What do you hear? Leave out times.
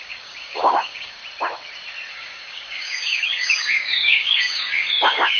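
Wildlife ambience of animal calls: bursts of quick, high chirping notes come and go.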